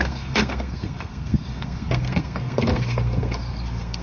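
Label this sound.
motor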